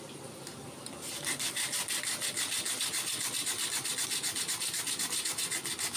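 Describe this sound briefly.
Sandpaper rubbing by hand along a forest red gum didgeridoo.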